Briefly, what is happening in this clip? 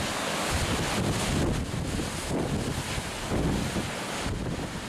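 Wind buffeting the microphone over the wash of waves breaking on a rocky shore.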